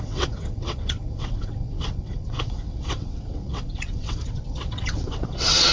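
A person chewing food close to the microphone: soft, irregular mouth clicks and light crunches, several a second. Near the end there is one short, louder rush of noise.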